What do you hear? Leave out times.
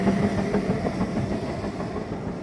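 Narrow-gauge Hunslet steam locomotive Blanche working a train with steady, rhythmic exhaust beats, growing louder as it draws near and fading as the carriages roll past.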